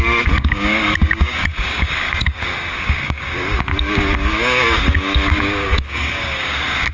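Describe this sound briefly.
Dirt bike engine ridden hard, its pitch rising and falling as the rider works the throttle and gears, over heavy wind buffeting on the microphone and knocks from the bumps.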